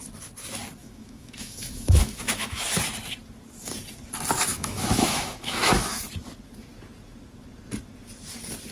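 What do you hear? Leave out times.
Cardboard shipping box and foam packing inserts being handled by hands in nitrile gloves: irregular rustling, scraping and crinkling of cardboard and tape.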